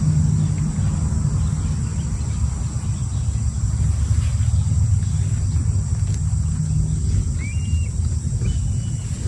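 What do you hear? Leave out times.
A steady low rumble under a thin, high, steady insect drone.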